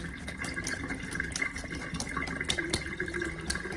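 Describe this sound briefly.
Kitchen tap running a thin stream into a ceramic sink: steady splashing with many small ticks.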